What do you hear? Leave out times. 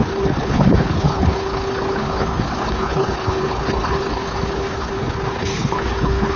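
Heritage first-generation diesel multiple unit running slowly past.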